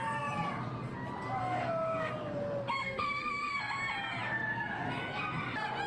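Many caged chickens calling at once: roosters crowing in overlapping calls at different pitches, with hens clucking.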